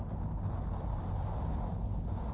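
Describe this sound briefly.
Steady wind rumble on the microphone over rushing water as a windfoil board rides across the bay, fluttering a little in loudness throughout.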